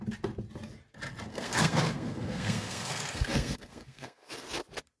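Plastic scoop digging into dry dog kibble in a plastic storage bin: a rattling rush of pellets lasting a couple of seconds, followed by a few scattered knocks.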